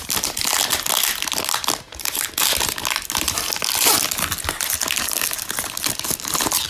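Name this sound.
card pack wrapper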